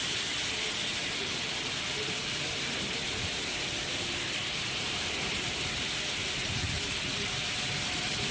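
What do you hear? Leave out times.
Automatic screw cold heading machines running: a steady, dense mechanical clatter with a strong high hiss, and small metal screws clinking as they drop into the collection tray.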